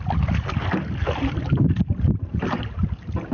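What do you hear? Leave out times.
Wind rumbling on the microphone over water sloshing and splashing around a small outrigger fishing boat.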